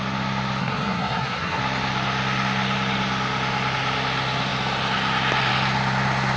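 Steady low motor hum with an even hiss over it, unchanging throughout.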